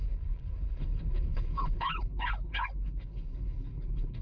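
A puppy whimpering and yipping: about four short, high cries around the middle, over the steady low rumble of the car on the road, heard inside the moving car.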